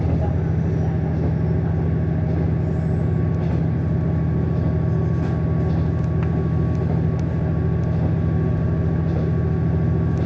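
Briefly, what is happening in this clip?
Steady drone of a KiHa 48 diesel railcar running along the line, heard from inside the passenger car, with faint clicks from the track now and then.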